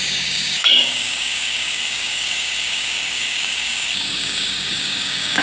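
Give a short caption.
TIG welding arc burning steadily on thin-wall carbon steel tubing, a continuous hiss.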